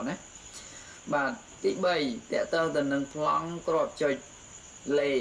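A person speaking in Khmer with short pauses, over a faint steady high-pitched whine.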